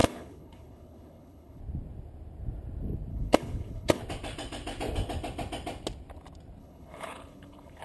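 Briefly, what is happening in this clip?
Paintball markers firing.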